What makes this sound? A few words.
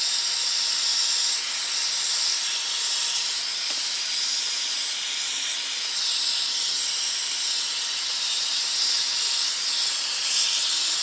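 heat gun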